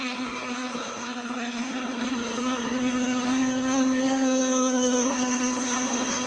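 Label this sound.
RC boat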